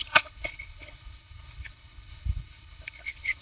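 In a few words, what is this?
clicks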